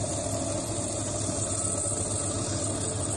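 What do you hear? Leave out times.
Wet tabletop band saw running steadily, its blade cutting through a Lobophyllia coral skeleton with water spraying off it. The blade is really bad.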